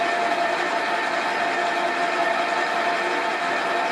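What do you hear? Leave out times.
Bench metal lathe running steadily under power feed while a boring bar takes a fine finishing cut inside a bore in a spinning metal block, with a steady whine from the lathe's drive over the cutting noise.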